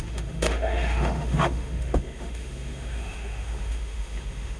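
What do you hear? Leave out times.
Handling noise inside a pickup cab.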